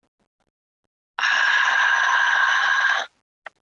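A person breathing out audibly, like a sigh, for about two seconds starting a little over a second in and cutting off abruptly, followed by a faint click.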